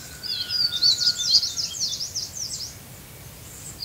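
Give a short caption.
Small birds singing.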